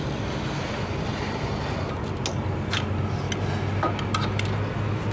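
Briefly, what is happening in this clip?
Utility knife cutting out a dry-rotted rubber window gasket and the gasket being pulled from a metal window frame.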